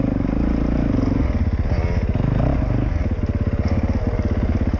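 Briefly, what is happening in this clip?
Dirt bike engine running loud and steady, heard from on board while riding a trail, with the revs stepping up and down a few times.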